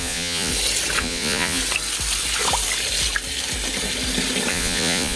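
Kitchen tap running into a sink full of water while a hand dunks and swishes dried corn husks under the surface, with small splashes throughout.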